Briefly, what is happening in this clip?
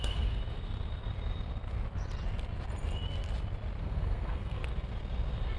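Green chillies being snapped off the plant by hand: scattered light clicks and snaps over a steady low rumble, with a few short high chirps.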